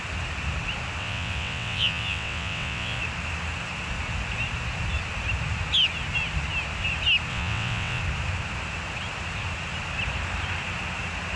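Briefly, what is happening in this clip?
Short, high, downward-sliding chirps from an osprey, in a few brief clusters.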